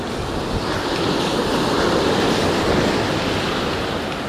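Ocean surf breaking and washing up the sand, swelling and then easing off, with wind buffeting the microphone.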